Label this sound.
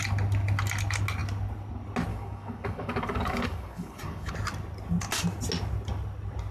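camera motor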